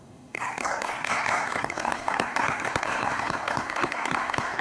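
A small group of people applauding; the clapping starts abruptly about half a second in and goes on steadily, individual hand claps standing out.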